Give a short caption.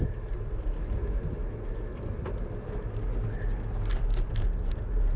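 Wind buffeting an action camera's microphone on a moving bicycle, a steady low rumble mixed with tyre noise on pavement.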